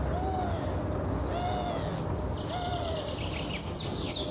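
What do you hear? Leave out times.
Birds calling.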